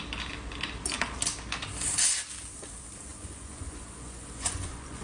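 Light clicks and knocks of a plastic soda bottle and its cap being handled and screwed on, with a brief loud hiss about two seconds in.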